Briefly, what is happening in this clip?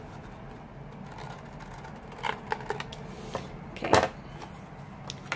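Scissors snipping through cardstock in short, irregular cuts, with paper handled between them.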